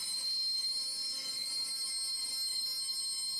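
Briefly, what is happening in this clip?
CNC router spindle running with a steady high-pitched whine as the bit cuts a groove into a wooden board.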